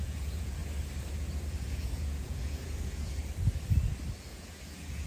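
Outdoor ambience: a steady low rumble under a faint hiss, with a brief low thump about three and a half seconds in.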